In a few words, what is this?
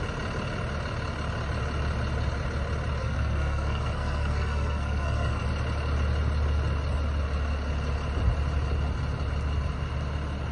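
tractor engine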